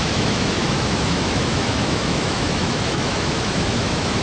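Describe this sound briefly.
Steady, loud rush of a mountain stream tumbling down rocky cascades beside the trail, an even noise with no breaks.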